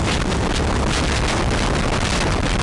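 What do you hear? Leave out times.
Go-kart engine running at speed, heard loud and distorted from onboard, its pitch rising and falling through the laps, with wind rushing over the microphone.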